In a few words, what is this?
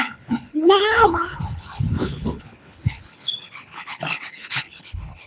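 dog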